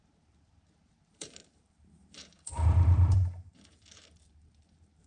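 Hand-handling noise of mesh scale netting being pulled tight and clipped around a crankbait blank: a sharp click about a second in, then a louder noisy scrape starting suddenly around the middle and lasting nearly a second.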